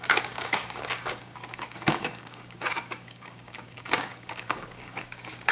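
Clear plastic blister packaging being handled and worked open, crinkling and crackling with irregular sharp clicks, the sharpest one near the end.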